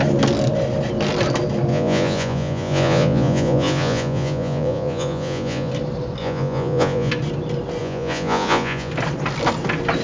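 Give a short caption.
Irregular tapping and clicking of hand tools and metal fixings against a brick wall, over a steady hum.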